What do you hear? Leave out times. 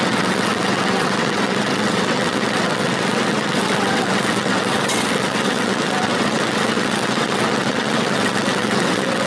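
Diesel engine of heavy construction machinery running steadily at idle: a constant low hum.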